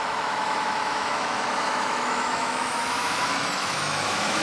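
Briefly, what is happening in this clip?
Compound-turbocharged Cummins diesel in a Dodge Ram 2500 Mega Cab making a pull on a chassis dyno.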